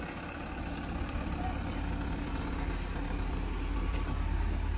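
JCB 3DX Eco backhoe loader's diesel engine running with a steady low note, growing gradually louder as the machine works.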